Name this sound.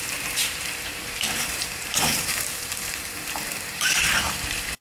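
frying food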